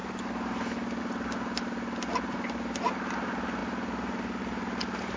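Ultralight's electric fuel pump running with the engine off: a steady low buzzing hum, with a few faint ticks in the middle.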